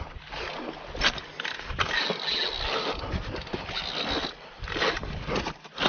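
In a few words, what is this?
fishing reel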